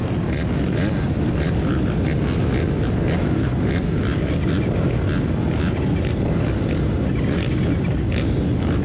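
A pack of motocross dirt bikes running together at the start line, engines idling while waiting for the start, the onboard bike's own engine nearest. The sound is loud and steady throughout.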